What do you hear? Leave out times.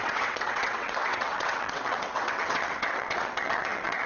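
Small audience clapping, steady and dense.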